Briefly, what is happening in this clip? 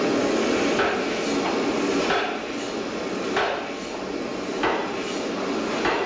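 Metal being struck in a steady rhythm at a heavy machine-shop machine.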